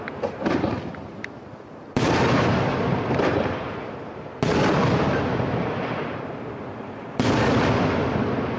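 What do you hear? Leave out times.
Aerial firework shells bursting one after another.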